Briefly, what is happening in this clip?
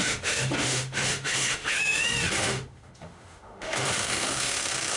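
Hand saw cutting a wooden board.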